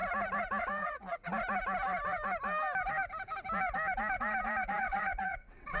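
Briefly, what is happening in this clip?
Hunters blowing duck calls hard at a flock overhead: loud, rapid, continuous quacking and chatter, broken by a few short breath pauses, to work the birds down toward the decoys.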